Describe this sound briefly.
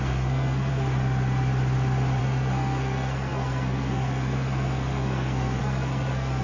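Compact tractor's engine running at a steady speed while the tractor is driven and turned around.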